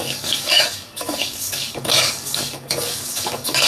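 A flat steel spatula scrapes across a dry stainless steel kadai in repeated sweeps, with the split moong dal rattling over the metal as it is dry-roasted. The dal is being turned from the bottom so that it browns without burning.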